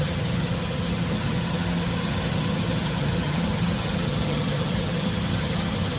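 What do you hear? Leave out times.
Steady whir and hum of GPU mining rigs' cooling fans running, with a low drone and a faint steady whine.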